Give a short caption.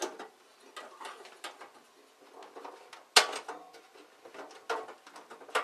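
The steel wire guard grate of a Mr. Heater Buddy portable propane heater is worked back into its mounting holes, making irregular metal clicks and rattles against the heater's plastic housing.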